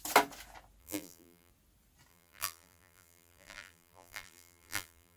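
Plastic case parts of a Casio Algebra 2.0 calculator being fitted and pressed together by hand: a series of sharp clicks and taps, the loudest near the start, then single clicks about every second.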